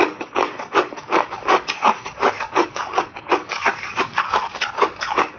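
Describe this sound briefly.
Crunching bites and chewing of a block of refrozen ice with mixed berries frozen into it.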